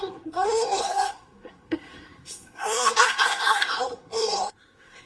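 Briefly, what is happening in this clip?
A baby laughing in high-pitched, pulsing belly laughs, four bouts with short pauses between them.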